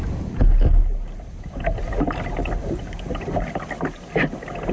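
A plastic kayak being paddled on calm water: irregular light splashes and drips from the paddle, with small knocks against the hull.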